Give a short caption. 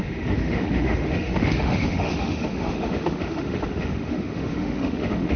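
Heritage steam train's coaches running past on the adjacent track: a steady rumble of wheels with rapid clickety-clack over the rail joints.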